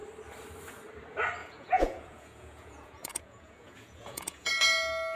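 A metal object struck once, ringing with several clear bell-like tones that fade over about a second. Earlier, two short loud cries and a few sharp clicks.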